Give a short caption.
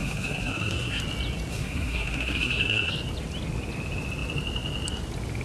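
Frogs calling faintly in a chorus.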